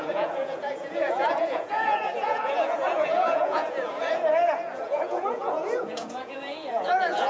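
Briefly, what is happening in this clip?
Several voices talking over one another close by: spectators' chatter at the match.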